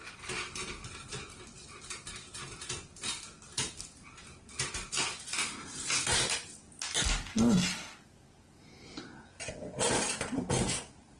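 Thin metal panels of a folding camping firebox clinking, scraping and clacking against each other as they are fitted together by hand, with a few louder clacks a little past halfway and again near the end.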